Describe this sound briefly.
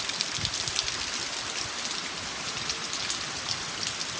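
Heavy rain falling on standing water, puddles and foliage.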